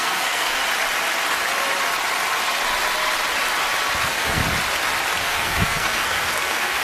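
Steady rushing hiss of wind on the camera's microphone, with two low bumps a little over a second apart past the middle.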